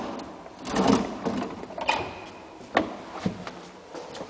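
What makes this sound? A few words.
elevator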